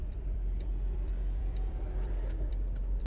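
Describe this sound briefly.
Steady low rumble of road and engine noise inside a moving car's cabin.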